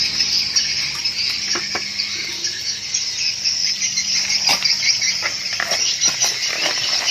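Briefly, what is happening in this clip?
Insects chirring steadily in a high, fast-pulsing drone, with a few scattered clicks and knocks.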